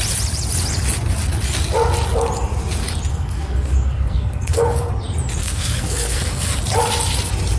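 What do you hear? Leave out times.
Dry pea vines and leaves rustling as they are handled and pulled off a wire trellis by hand.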